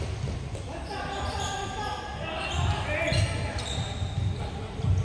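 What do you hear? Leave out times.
Basketball dribbled on a hardwood court, a run of low bounces, mixed with players calling out, all echoing in a large indoor sports hall.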